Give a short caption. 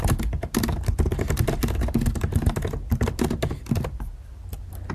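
Fast typing on a computer keyboard: rapid runs of key clicks broken by short pauses.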